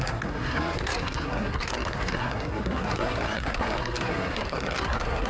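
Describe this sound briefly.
Wind rushing over the microphone of a camera on a moving motorcycle, over the rumble of the bike riding a rough dirt track, with frequent knocks and rattles from the bumps.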